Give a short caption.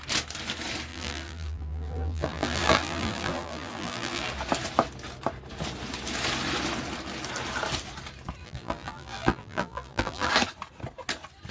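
Cardboard trading-card hanger box being cut and torn open by hand, with rustling and crinkling of the packaging as the cards are pulled out, and scattered small clicks and taps.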